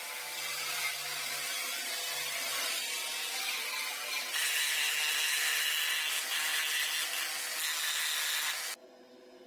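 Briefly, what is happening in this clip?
Dremel rotary tool on a flex-shaft handpiece grinding wood with a carving burr, a steady high grinding with a motor whine underneath.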